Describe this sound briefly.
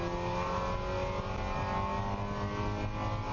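Spec Miata race car's four-cylinder engine heard from inside the cockpit. Its revs fall as the car brakes for a corner.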